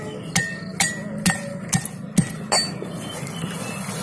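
Pestle pounding dried coconut in a brass mortar: six sharp strikes about two a second, each with a short metallic ring. The strikes stop about three seconds in.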